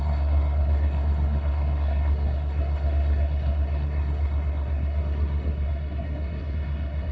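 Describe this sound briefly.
Railway locomotive running in a station.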